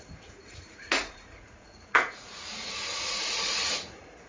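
Two sharp knocks about a second apart, then a steady hiss lasting nearly two seconds that grows slightly louder and stops abruptly.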